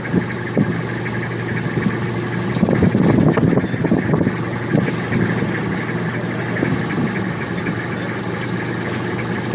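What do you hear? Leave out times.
A safari vehicle's engine idling steadily.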